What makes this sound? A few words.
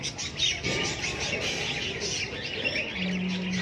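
budgerigar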